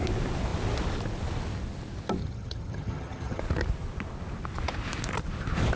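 Scattered small clicks and rustles of a bowhunter handling gear in a tree stand, the sharpest about two seconds in and a few more close together past the middle, over a low steady rumble.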